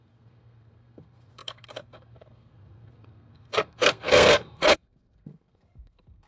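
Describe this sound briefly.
Cordless power tool run in short trigger bursts, driving lock nuts tight on the PTO clutch bracket.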